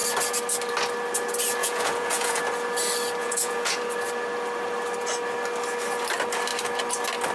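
A steady mechanical whine at one pitch, with several overtones, under irregular clicks and knocks.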